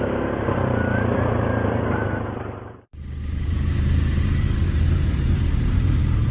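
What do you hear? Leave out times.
Yamaha 700 ATV's single-cylinder engine running steadily under way on a dirt trail, heard from on the machine.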